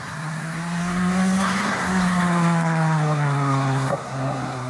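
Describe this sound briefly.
Nissan R32 Skyline coupe driven hard around an autocross course: the engine revs up and drops again and again through the turns, with tyres squealing at times as the car slides.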